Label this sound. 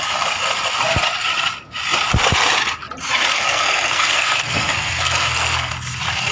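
RC car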